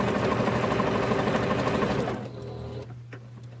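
Electric sewing machine stitching a quarter-inch seam through two layers of quilting cotton at a steady, fast pace, stopping a little over two seconds in. A few faint clicks follow.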